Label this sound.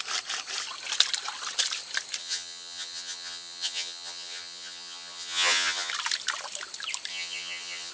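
clay kneading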